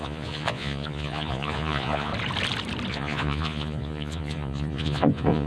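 Steady wind and water noise around a small outrigger canoe, with a few light knocks. About five seconds in comes one sharp wooden knock, the loudest sound, as the paddle is laid across the canoe, followed by a smaller knock.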